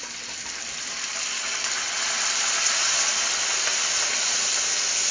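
Room-temperature beer poured into a hot skillet of browned bratwurst and onions, sizzling; the sizzle swells about one and a half seconds in as more beer hits the pan, then holds steady.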